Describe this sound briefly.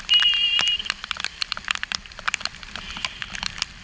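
Raindrops striking a GoPro action camera's housing during a rain ride, a dense, irregular crackle of sharp ticks.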